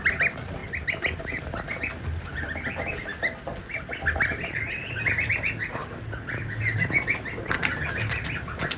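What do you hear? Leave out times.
A flock of domestic geese with goslings at their feed: the goslings peep in a constant stream of short, high chirps, with scattered short clicks.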